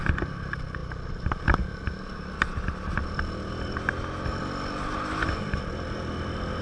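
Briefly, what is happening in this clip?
Small 150 cc motorcycle engine pulling uphill in third gear, its pitch rising and falling several times as the throttle opens and closes. Steady wind rush on the microphone and scattered short knocks run throughout.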